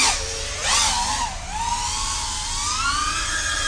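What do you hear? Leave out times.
Racing quadcopter's four brushless motors and DAL four-blade props whining in flight.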